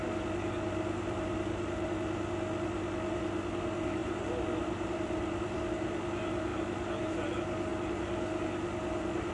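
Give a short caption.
A 100-watt CO2 laser cutter at work cutting MDF sheet: a steady machine hum with several constant tones that doesn't change.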